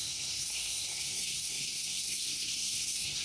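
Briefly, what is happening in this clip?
Cicadas singing, a dense, shrill high-pitched buzzing chorus.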